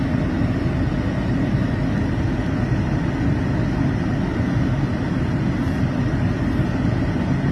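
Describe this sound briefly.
Steady low rumble of outdoor street noise around a burning jeep, an even roar with no distinct bangs, and it does not change.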